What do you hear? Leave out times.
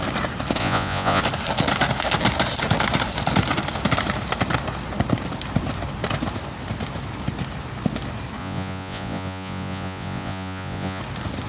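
A horse's hoofbeats on sand arena footing as it is ridden at a trot and lope.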